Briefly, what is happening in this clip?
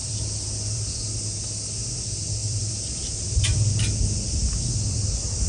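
A steady, high insect chorus drones throughout over a low hum.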